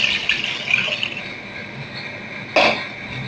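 Water being poured into a cooking pot holding goat meat and stock: a soft splashing for about a second and a half, then a single knock near the end.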